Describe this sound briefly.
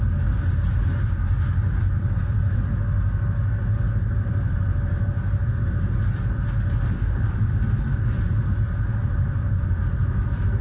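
Diesel-electric locomotive engine running steadily under power, heard from the cab, with a strong low drone and the running noise of the train on the rails.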